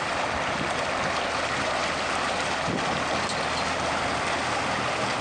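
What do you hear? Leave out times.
Motor lifeboat's engine running steadily as the boat passes under way, with wind buffeting the microphone in a few brief low thumps.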